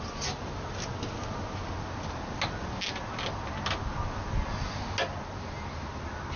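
Scattered light clicks and taps of metal parts being handled as a pen blank on its mandrel is taken off a small lathe, which is not running. The sharpest tap comes about five seconds in, over a steady low rumble.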